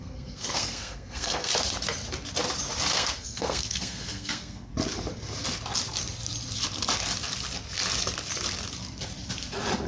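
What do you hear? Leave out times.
Cardboard packaging and a paper manual being handled while unpacking a sander: irregular rustling, scraping and tapping.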